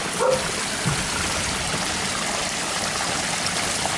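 Small pump-fed backyard waterfall running, water splashing steadily into the pond below.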